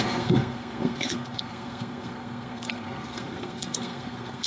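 A nylon probe tool and fingertips clicking and scraping against the glued-in battery of an opened Amazon Kindle Fire as the adhesive is worked loose. There are a few sharp clicks in the first half-second, then scattered faint ticks.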